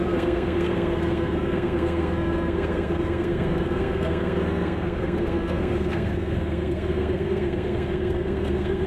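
Goggomobil's small two-stroke twin engine running steadily as the car drives slowly, heard from inside the cabin: an even, pitched engine note that holds nearly constant.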